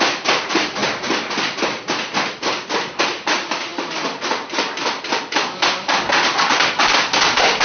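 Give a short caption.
Steady rhythmic percussion.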